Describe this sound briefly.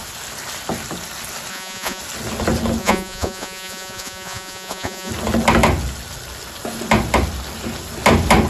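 Shrimp and sauce sizzling steadily in a frying pan.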